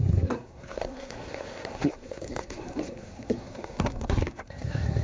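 Suzuki GS650 motorcycle engine idling, then cut off about half a second in. A few sharp knocks and rustles follow as the stopped bike and gear are handled. An engine rumble comes back near the end.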